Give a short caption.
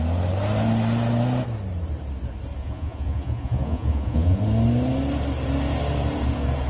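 Off-road 4x4 engines revving hard and easing off over and over as they work through mud and over rough ground.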